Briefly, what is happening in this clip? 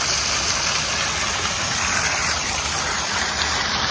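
Spring water falling from a rock ledge and splashing into a shallow pool, a steady trickling and splashing.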